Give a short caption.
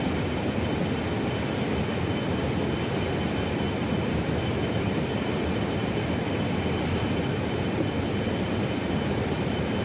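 Swollen river in spate, its water rushing in a steady, loud roar of noise, with a thin steady high-pitched tone running through it.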